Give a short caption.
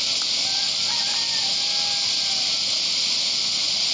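Steady, loud, high-pitched hiss of a summer cicada chorus.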